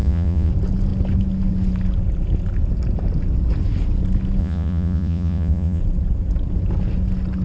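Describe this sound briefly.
Fishing boat's engine running steadily, a low drone with a constant hum.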